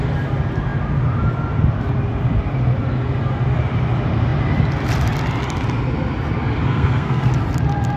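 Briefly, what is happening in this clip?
Steady road traffic noise: cars driving along a multi-lane road below, a continuous rumble of engines and tyres.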